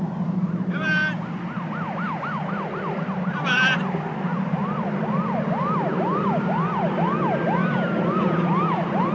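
City street ambience: an emergency-vehicle siren sweeping quickly up and down, about two to three sweeps a second, over a steady low traffic hum. A second, slower wailing siren rises and falls underneath near the end, and two short high calls sound about a half and three and a half seconds in.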